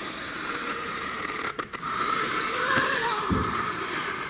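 Pencil scratching along a plastered wall as a marking line is drawn against a spirit level. A brief falling tone comes about three and a half seconds in.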